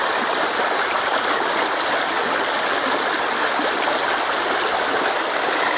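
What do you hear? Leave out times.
Shallow river flowing over stones in a rocky riffle: a steady, even rush and babble of water.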